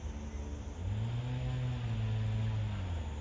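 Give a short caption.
A motor engine running continuously.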